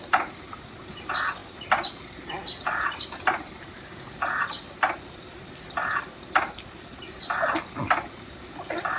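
Motorised baby cradle swing rocking, with a soft swish about every one and a half seconds, and faint high bird chirps in between.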